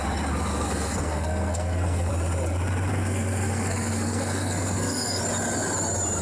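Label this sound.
bulldozer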